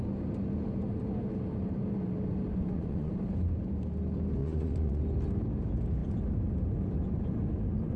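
Cabin noise inside an Airbus A320 on landing: a loud, steady rumble of engines and airflow with a faint hum. There is a brief bump about three and a half seconds in, followed for a couple of seconds by a deeper hum.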